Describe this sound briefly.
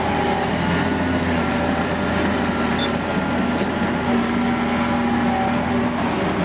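Sumitomo SH300 30-ton excavator's diesel engine running steadily under hydraulic load while grading soil, its tones shifting slightly in pitch as the hydraulics work.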